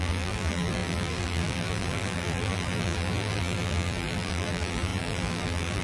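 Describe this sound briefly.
Floodwater torrent rushing over a rock ledge: a loud, steady, unbroken rush of fast-moving water.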